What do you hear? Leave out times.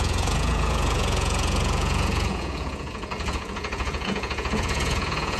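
Farmtrac 60 tractor's diesel engine running under load as it works over heaped soil, its loudness swelling and easing off several times as the throttle and load change.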